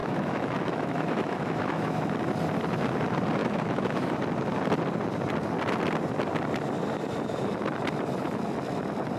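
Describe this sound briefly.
Steady road and wind noise from a vehicle travelling along a highway, with wind rushing on the microphone.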